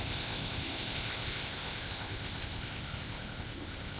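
Raw chicken pieces sizzling as they go into hot oil in a stainless saucepan. The hiss is loudest for the first two to three seconds and eases a little after that, over a steady low hum.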